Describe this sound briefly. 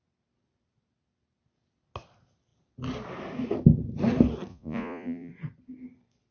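A plastic spreader scraping and rasping in short strokes as resin is worked over carbon fiber fabric on a glass plate.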